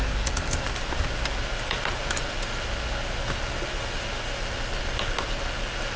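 Computer keyboard keys clicking as a word is typed, in short groups over the first two and a half seconds, then two more clicks about five seconds in.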